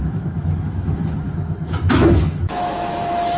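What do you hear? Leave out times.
Low rumble of a cat exercise wheel spinning.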